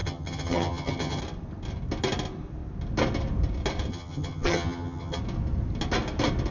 Tempelhofer Feld, Berlin - fence, metal plate rattling
a metal plate attached to the fence rattles in the wind, microphones very close.
(SD702, DPA4060)
Berlin, Germany, December 2012